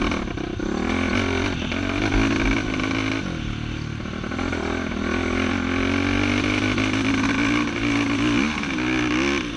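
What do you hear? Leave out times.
ATV engine being raced, revving up and falling back over and over.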